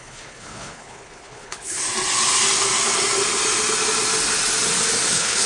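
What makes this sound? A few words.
water tap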